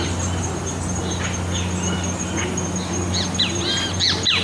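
Birds calling in forest: scattered short chirps, then a cluster of louder, quick arched calls near the end, over a low steady hum.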